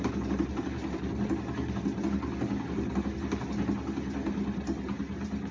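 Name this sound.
exercise wheel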